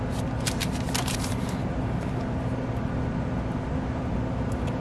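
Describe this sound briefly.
Thin clear plastic sleeves crinkling and rustling as a paper mask and a photocard are handled, in short scattered bursts over a steady low hum.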